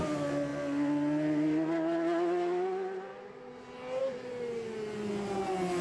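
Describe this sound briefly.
Superstock racing motorcycle at speed on a road course.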